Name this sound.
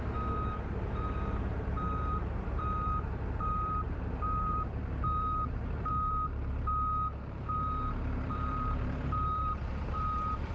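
telehandler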